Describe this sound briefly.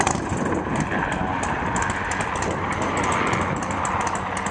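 Helicopter hovering with a slung rooftop unit on a long line, its rotor and engine a steady, loud drone.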